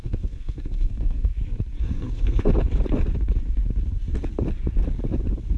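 Wind buffeting an action camera's microphone as the rider slides downhill through powder snow, a steady low rumble with the hiss and irregular scrapes of the ski or board cutting through the snow.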